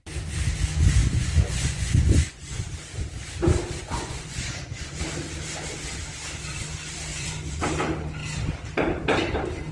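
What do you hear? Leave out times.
Hand tool scraping a bare concrete ceiling in repeated rasping strokes, taking off old paint and loose plaster.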